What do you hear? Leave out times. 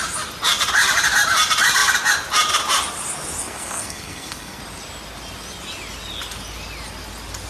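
Tropical forest birds calling.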